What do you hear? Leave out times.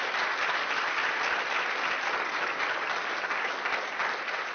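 Audience applauding.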